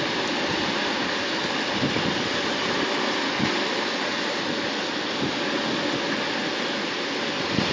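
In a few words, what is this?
background noise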